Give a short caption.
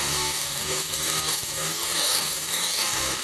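Honda GX four-stroke backpack brush cutter running at high revs, cutting through overgrown brush, its engine note wavering under load.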